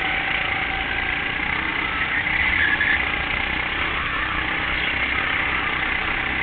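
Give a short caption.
Go-kart engine running under way on the track, its pitch dipping and rising through the corners, with wind rumble on the onboard microphone.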